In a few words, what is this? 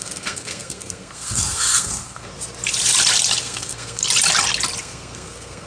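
boiling water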